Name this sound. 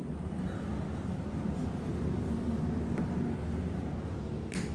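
background noise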